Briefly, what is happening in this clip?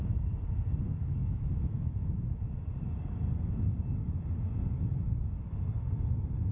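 Electric freight train rolling past on curved track: a steady low rumble with several steady high whining tones over it.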